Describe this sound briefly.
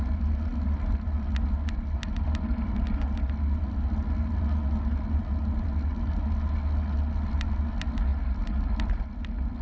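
Wind rushing over a bike-mounted GoPro's microphone at about 36 km/h, a steady low rumble with road and tyre noise beneath it, and scattered light clicks.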